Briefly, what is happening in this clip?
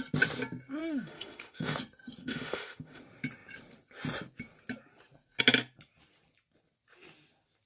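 Metal fork clinking and scraping against a plate in scattered short clicks, with chewing in between.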